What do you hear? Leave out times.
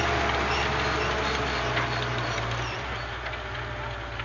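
Massey Ferguson 7715 Dyna VT tractor's six-cylinder diesel running steadily under load while pulling a five-furrow reversible plough, with the rushing and crumbling of soil turned over by the plough bodies.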